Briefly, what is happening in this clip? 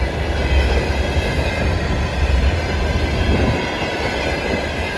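Long freight train of open gondola wagons rolling past at speed.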